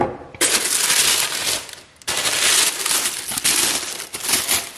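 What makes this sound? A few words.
tissue paper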